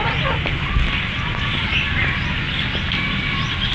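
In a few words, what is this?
chicken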